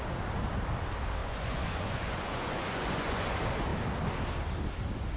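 Shallow sea surf washing in and breaking into foam, swelling to a louder wash around the middle, with wind buffeting the microphone.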